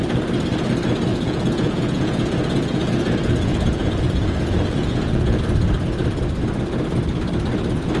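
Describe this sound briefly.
ALCO S4 and S7 switcher locomotives idling, their turbocharged six-cylinder 539 diesels giving a steady, loud rumble.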